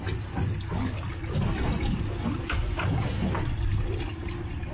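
Water slapping and sloshing against the hull of a drifting boat in uneven splashes, with the strongest slaps about one and a half seconds in and near the middle.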